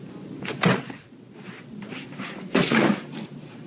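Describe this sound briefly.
Handling noise from a handheld phone being moved about: scattered sharp knocks and rubbing sounds.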